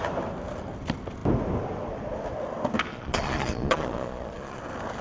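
Skateboard on concrete: urethane wheels rolling steadily, broken by about half a dozen sharp clacks of the board and trucks hitting down, with a short scrape about three and a half seconds in.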